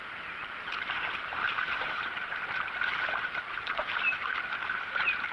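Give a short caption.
A hooked catfish being fought and reeled in to the side of a small boat.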